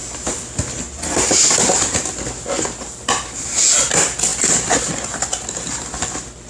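A cardboard toy box being handled and its top flap pulled open: scattered scrapes, taps and rustles of cardboard, with a cluster of them about halfway through.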